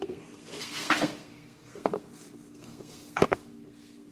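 A few short knocks and clatters of kitchen items being handled on a counter, the sharpest one near the end, over a faint steady hum.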